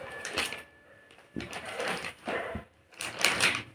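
Rustling and handling noises as hands turn over and unfold a furry plush item, in several short, irregular bursts with quiet gaps between.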